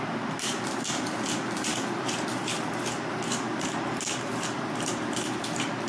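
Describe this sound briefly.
Hand-held pepper grinder being twisted over skewers.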